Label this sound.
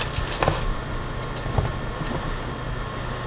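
card pack wrapper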